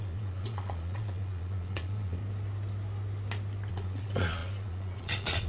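Scattered light clicks and taps of a plastic spoon against a plastic tub while eating, with a sharper clatter about five seconds in as the spoon is set down on a ceramic plate. A steady low hum runs underneath.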